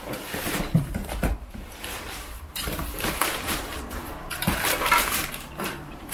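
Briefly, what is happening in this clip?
Crumpled packing paper and cardboard rustling and scraping as a clutch kit box is unpacked by hand, with the occasional clink of the metal clutch parts.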